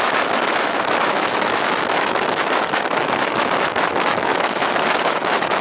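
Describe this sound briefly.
Steady, loud rushing of wind and running noise from a moving passenger train, heard at an open carriage window while the train travels at speed.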